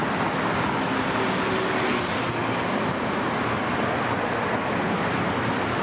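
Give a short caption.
Steady road traffic on a multi-lane road: cars and vans passing, with a continuous mix of engine hum and tyre noise.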